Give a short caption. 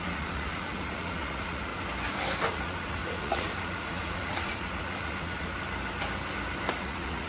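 Stainless-steel mugs and pots clinking now and then against a steel counter, over a steady low rumble.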